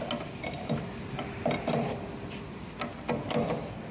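Scattered clicks and knocks of steel spanners being handled on a CNC router's table during a bit change on the spindle collet, the loudest coming in two pairs about a second and a half apart.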